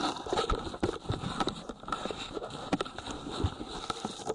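Loud close-up rustling and crackling with irregular sharp knocks: handling noise from the camera being rubbed and bumped among grass.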